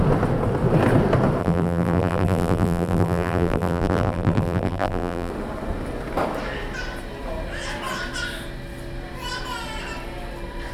The Loop, Chicago, IL, USA - Skateboarding on Michigan ave.
Wandering down Michigan avenue with my skateboard on a grey Chicago afternoon.
24 November